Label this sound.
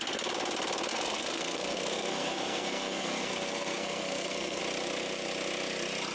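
sawmill engine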